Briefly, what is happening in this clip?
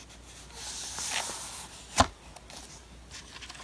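Paper pages of a paperback book rustling as they are turned, folded and smoothed flat by hand, in a few short bursts with small clicks and taps between them.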